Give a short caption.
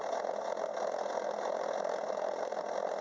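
Craftsman 6-inch metal lathe running while a gear cutter takes a pass through a steel gear blank, cutting the space between two teeth. A steady machine whir with cutting noise, unchanged throughout.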